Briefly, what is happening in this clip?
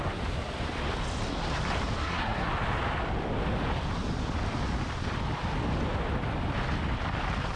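Wind rushing over a GoPro's microphone during a downhill ski run, with the steady hiss of skis sliding on snow.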